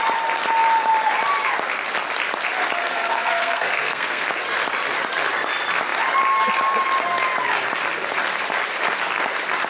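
Audience applauding steadily, with a few drawn-out cheers, about one early on and another around two-thirds of the way through.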